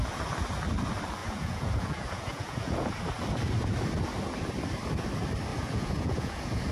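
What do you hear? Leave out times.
Sea surf breaking and washing up a sandy beach: a continuous rushing wash that swells and eases as each wave comes in.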